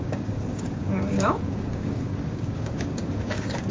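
Light clicks and scrapes of a hand scoring tool and cardstock on a plastic Martha Stewart scoring board, with a run of clicks near the end as the card is lifted off. About one and a half seconds in comes a short rising hum from a voice, the loudest sound.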